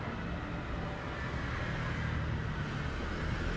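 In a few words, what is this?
vehicle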